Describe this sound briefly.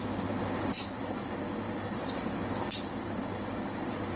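Tablets being pushed out of a foil blister pack.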